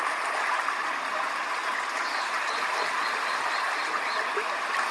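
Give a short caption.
Small mountain stream running steadily past a concrete bank, a constant rush of water.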